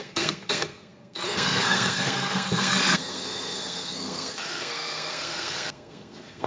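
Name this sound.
drill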